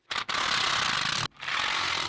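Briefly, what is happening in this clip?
Small magnetic balls clicking and rattling against one another as sheets and rows of them are slid and snapped into place, in bursts of rapid clicking and rustling scrapes.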